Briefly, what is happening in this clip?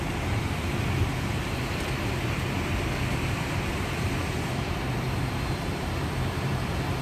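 ATR 72-600's Pratt & Whitney PW127M turboprop engines and propellers running, heard inside the cockpit as a steady low hum over an even rushing noise while the aircraft rolls along the runway after landing.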